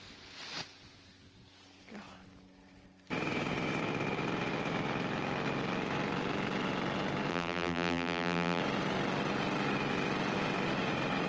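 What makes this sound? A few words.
paramotor engine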